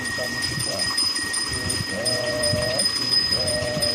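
A voice chanting a prayer in drawn-out, sung syllables: short bending notes, then a long held note in the middle and another near the end.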